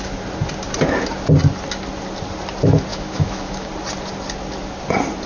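Handling noise of nitrile-gloved fingers on an M.2 SSD and its PCIe adapter card while fitting the small retaining nut: a few soft knocks and faint clicks and rubs.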